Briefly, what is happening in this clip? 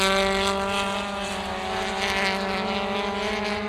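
WTCC touring cars with 1.6-litre turbocharged four-cylinder engines, a Citroën C-Elysée in the lead, passing at speed through a corner.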